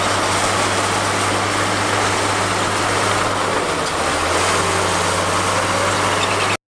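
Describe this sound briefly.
Heavy diesel engine of earthmoving machinery running steadily with a deep hum, its pitch shifting slightly a few times as the load changes.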